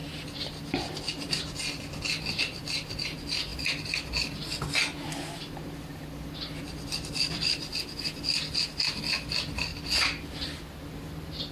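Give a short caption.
Knife cutting a rolled sheet of pastry dough into squares, the blade scraping against the counter beneath: faint, quick scraping strokes in several runs with short pauses between.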